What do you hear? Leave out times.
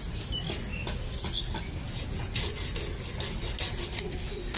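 Scrapes and scattered sharp clicks of fish being cut against a bonti, an upright iron blade fixed to a wooden board.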